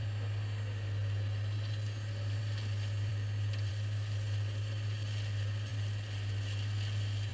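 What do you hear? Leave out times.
New Holland tractor engine running under load while a Shelbourne hedge cutter's flail head spins, mowing grass on a ditch bank. A steady low drone with a higher whine above it.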